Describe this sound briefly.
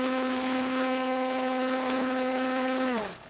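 Electric motor and propeller of a ParkZone T-28 Trojan RC plane, heard from an onboard camera.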